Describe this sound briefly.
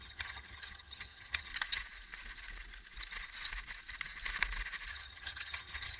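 Mountain bike descending a loose, stony dirt trail: a steady crunch and rattle of tyres and bike over gravel and stones.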